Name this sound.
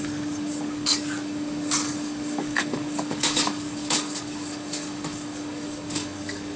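power drill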